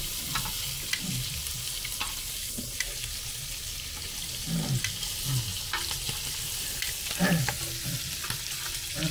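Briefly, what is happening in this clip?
Skewered sausages and meatballs sizzling steadily on a grill pan, with metal tongs clicking sharply against the pan and skewers now and then as the skewers are turned.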